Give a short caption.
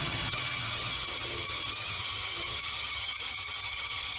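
Pneumatic air ratchet running a differential bushing bolt down snug before it is torqued to spec.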